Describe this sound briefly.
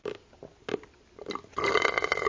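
A chip crunching and mouth clicks close to the microphone.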